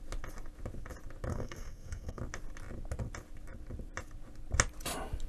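Small screwdriver driving a tiny screw into a die-cast metal model-truck chassis beam, with parts handled: a run of irregular small clicks and scratches.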